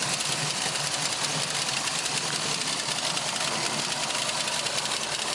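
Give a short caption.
Volvo Penta 5.7GSi fuel-injected V8 marine engine running steadily at idle.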